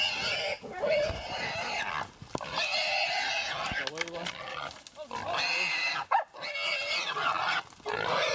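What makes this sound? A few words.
pig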